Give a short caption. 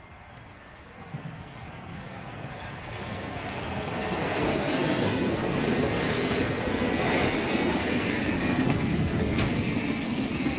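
Freight train led by two E200-series electric locomotives passing through a station at speed. The rumble of locomotives and wagons builds as it approaches and is loudest while it passes, with wheels clattering over the rails.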